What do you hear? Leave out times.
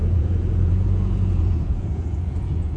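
Wright StreetLite DF bus heard from inside while driving, its engine and cooling fan running.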